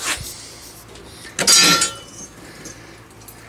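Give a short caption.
Irregular clicks, knocks and clinks of a PVC pipe and small fittings being handled and set down on a workbench.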